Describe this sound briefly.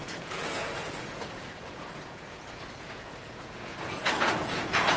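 Grain train's covered hopper cars rolling past: a steady rumble of steel wheels on rail with scattered clicks.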